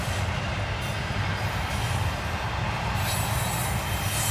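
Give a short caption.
Double-stack intermodal container train rolling past: a steady rumble and rattle of the well cars' wheels on the rails.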